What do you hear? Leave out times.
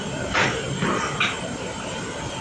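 A handful of sharp, irregular clicks and taps, about eight in all.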